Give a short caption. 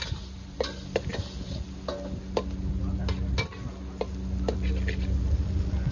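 Food stir-frying in a hot wok: steady sizzling, with the metal spatula clicking and scraping against the pan many times.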